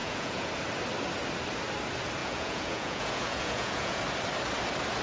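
Steady rushing of a rainforest waterfall and stream over rocks. It comes in abruptly just after the start and grows slightly louder a little past halfway.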